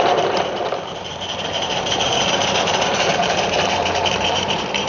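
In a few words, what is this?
steam locomotive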